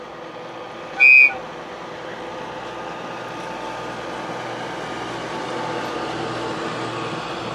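Container freight train rolling past behind a DD56 diesel locomotive: a steady rumble of wagon wheels on the rails that swells and then eases. About one and a half seconds in, one short, high toot from the locomotive's horn.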